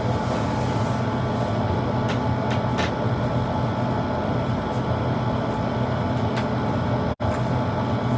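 Steady mechanical hum of a running room appliance, with a few faint clicks about two seconds in; the hum cuts out for an instant near seven seconds in.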